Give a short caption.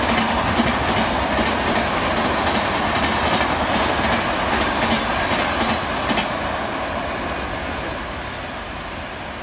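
Indian Railways express train, an electric locomotive hauling a long rake of red LHB coaches, passing at high speed. It grows louder as it approaches.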